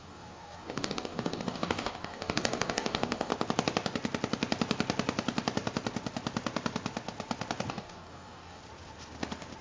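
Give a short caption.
A young common swift flapping its wings hard in place while clinging to a cloth.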